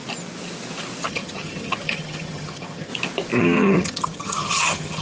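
Close-up mouth sounds of eating: soft smacks and chewing, a short hummed "mm" about three and a half seconds in, then a crunchy bite into a crispy fried onion ring dipped in nacho cheese.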